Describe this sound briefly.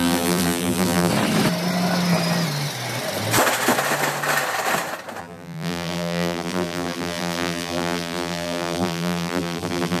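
Heavy machinery running. Its motor hum steps up and down in pitch in two similar cycles, over continuous loud clatter and knocking.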